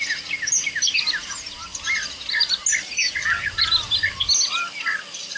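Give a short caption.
Many small birds chirping and calling at once in a dense, overlapping chorus.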